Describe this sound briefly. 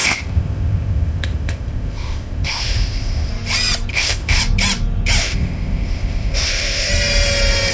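Toyoko 16.8V cordless screwdriver driving a small screw into a wooden block: short trigger blips with scattered clicks.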